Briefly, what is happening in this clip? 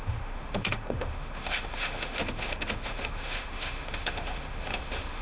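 Scattered light clicks and taps of small tools and parts being handled.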